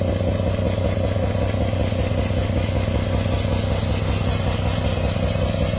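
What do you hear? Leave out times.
Mazda RX-7's Wankel rotary engine running steadily with a fast, even exhaust pulse, holding a fairly constant speed with only slight rises and falls.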